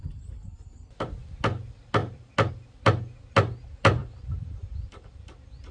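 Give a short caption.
Hammer driving nails into wooden boards.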